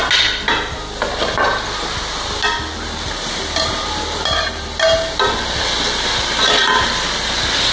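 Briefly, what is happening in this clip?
A steel ladle knocks and scrapes against a bowl and a pot as raw chicken pieces are tipped into a hot pot of fried onion and carrot.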